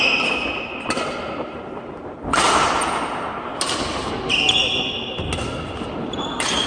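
Badminton rally: rackets striking the shuttlecock about six times, sharp smacks roughly a second apart that echo in the hall, with sneakers squeaking on the court floor between shots.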